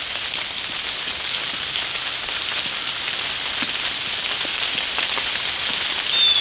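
Steady rain falling on a wet asphalt driveway and lawn: an even hiss with scattered faint drop ticks. A brief high chirp sounds near the end.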